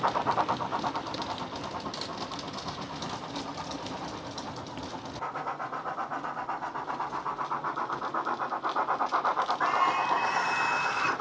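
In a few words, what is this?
model train sound decoder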